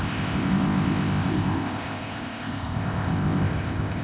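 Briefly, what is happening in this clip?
Farm tractor engine running while it works a mounted round-bale wrapper, its pitch rising and falling as the engine load changes.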